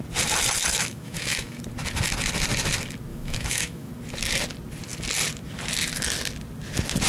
shaking can filled with oatmeal, grains, or other granules
Clean, dry recording of a roughly half-filled metal can (the ribbed kind used for most canned food - probably steel, tin, or a blend of the two) containing dry oatmeal being shaken. A variety of forces and speeds were used to create a diverse assortment of sounds. Originally recorded specifically for canned oatmeal sounds, but could easily work for shaken cans containing most kinds of tiny, dry granules such as rice, nuts, grains, etc. A metal can was used for the unique, metallic timbre it produces - a glass jar or plastic container would sound different.